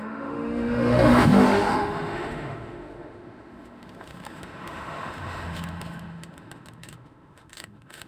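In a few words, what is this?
vehicle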